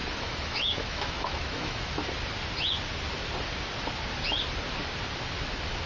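Bootlaces being pulled and threaded through the hooks of a leather combat boot: faint rustles and small ticks over a steady low hum. Three short high chirps come about two seconds apart.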